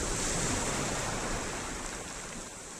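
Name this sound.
sea waves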